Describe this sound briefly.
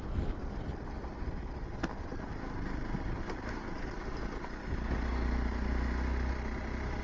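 Hero Xpulse 200 4V motorcycle being ridden, its single-cylinder engine running under a heavy, steady rumble of wind on the microphone.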